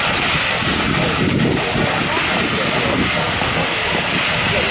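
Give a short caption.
Steam locomotive blowing off steam.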